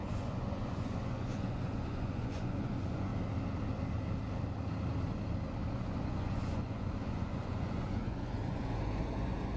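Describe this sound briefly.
Case IH combine harvester running while cutting wheat: its diesel engine and threshing machinery make a loud, steady drone.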